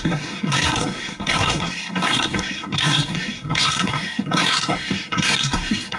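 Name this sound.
torque wrench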